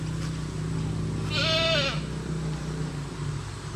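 A farm animal bleating: one short, arching bleat about one and a half seconds in, and another starting right at the end, over a steady low hum.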